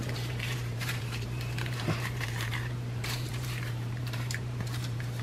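Small clear plastic zip bags of square diamond-painting drills crinkling and rustling faintly as they are handled, with a few light clicks, over a steady low hum.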